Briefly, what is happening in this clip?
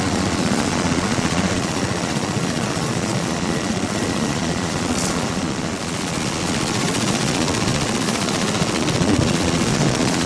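Bell Boeing V-22 Osprey tiltrotors, powered by Rolls-Royce AE 1107C turboshafts, flying low overhead: a steady deep drone of rotors and engines that swells and eases.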